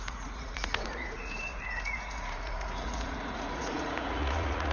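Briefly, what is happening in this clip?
Footsteps on pavement with a few birds chirping now and then, recorded on a camera's built-in microphone.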